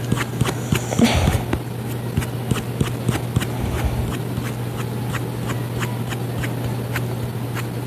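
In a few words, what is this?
clicks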